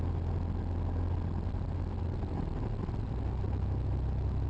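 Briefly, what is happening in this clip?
Semi truck's diesel engine droning with tyre and road noise inside the cab.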